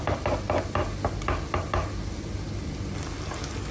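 Spoon tapping quickly against a stone-coated frying pan, about four taps a second, as tomato paste is pressed and spread in it; the taps stop about two seconds in, leaving the soft sizzle of tomato paste frying with meat and onion.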